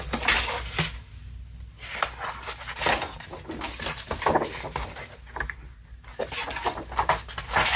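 Paper dust jacket of a hardcover book rustling and crackling as the book is handled and the jacket pulled back from the cover. It comes in three spells of handling noise with soft scrapes and taps.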